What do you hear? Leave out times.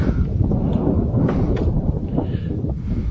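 Wind buffeting the microphone, with a plastic kayak hull scraping through shallow water and grass as it is pushed ashore, and a few sharp knocks along the way.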